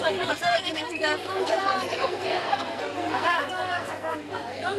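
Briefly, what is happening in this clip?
Several people talking at once close by, their voices overlapping into steady chatter.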